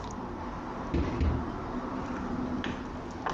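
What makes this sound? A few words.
spoon stirring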